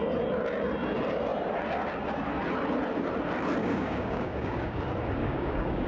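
Steady, loud jet noise from a Dassault Rafale fighter's two Snecma M88 turbofan engines as it manoeuvres through an aerobatic display.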